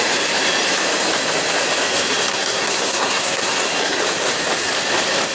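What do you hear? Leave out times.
Freight train of covered hopper cars and tank cars rolling past: steady steel-wheel-on-rail noise.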